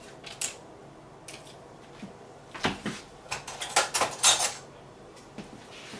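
Lid peeled off a small plastic yogurt cup: a run of short crinkles and light clicks, busiest from about three to five seconds in.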